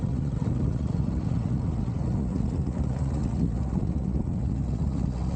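Riding a motorcycle at speed: a steady, loud rush of wind over the camera's microphone with a low rumble underneath.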